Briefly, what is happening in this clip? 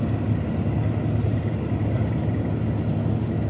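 Romanian 060-DA (LDE 2100) diesel-electric locomotive's Sulzer 12LDA28 diesel engine running steadily with a deep, even drone.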